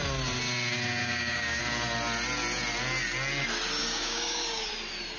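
An angle grinder with a thin cutting disc runs at speed while cutting a thin white plastic sheet. About four and a half seconds in, its high whine slides down in pitch and gets quieter as the motor winds down.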